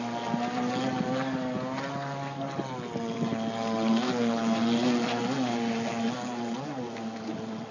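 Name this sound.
RC boat engine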